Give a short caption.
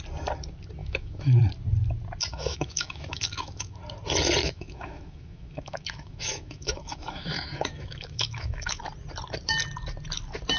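Close-up chewing of es campur, a milky mixed ice dessert with jelly cubes, with irregular wet crunches and clicks, and a metal spoon clicking against the ceramic bowl.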